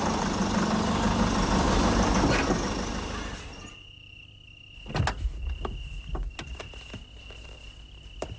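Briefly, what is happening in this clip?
A Mercedes-Benz E-Class sedan's engine running as the car pulls in and stops.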